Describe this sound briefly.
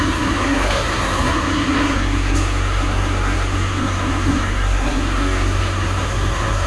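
Kale harvester machinery running with a steady mechanical hum and drone.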